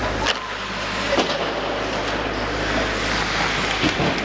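Ice hockey play: skates scraping and hissing on the ice over a steady low hum, with two sharp clacks of stick or puck about half a second and one and a half seconds in.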